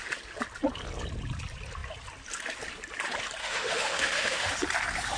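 Shallow water trickling and splashing in a concrete holding channel as live carp are handled and sorted by hand, with many small splashes and drips, growing somewhat louder about halfway through.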